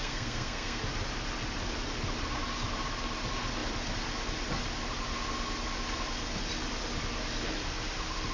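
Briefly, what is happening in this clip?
Steady background noise with a low hum, like a fan or air handling.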